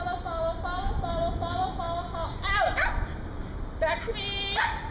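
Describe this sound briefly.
Dog barking at intervals, mixed with a handler's short called-out cues to the dog as it runs an agility course.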